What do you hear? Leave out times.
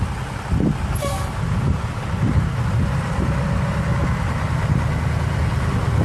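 International D190 eight-cylinder diesel engine of a 1987 International S1700 truck running steadily.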